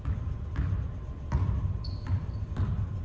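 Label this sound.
basketball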